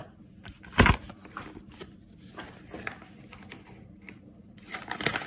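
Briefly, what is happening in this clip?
Plastic card sleeves and rigid card holders being handled: intermittent rustling and crinkling.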